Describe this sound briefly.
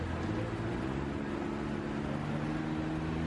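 Can-Am Maverick X3 side-by-side's turbocharged three-cylinder engine idling, its pitch drifting gently up and down with light blips of the throttle.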